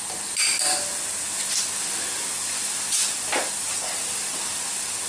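A metal spoon knocks against a stainless steel saucepan while a thick roux and milk mixture is stirred. There are two sharp clinks close together about half a second in, then a few lighter taps.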